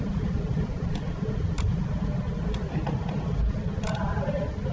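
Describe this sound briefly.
Computer mouse clicking.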